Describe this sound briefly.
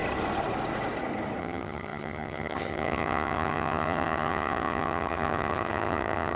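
Stalowa Wola Ł-34 wheel loader's diesel engine running steadily as the machine works a straw stack with its stacking fork, with a steady high whine over the engine.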